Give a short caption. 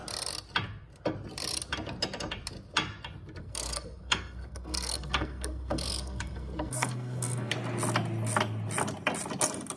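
Ratchet wrench clicking as it turns the nut off a BMW X3 F25 sway bar link's ball stud, with the stud held still by a T40 Torx bit.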